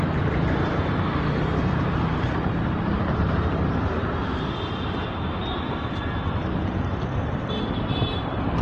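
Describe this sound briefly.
City street traffic: a steady din of passing vehicles.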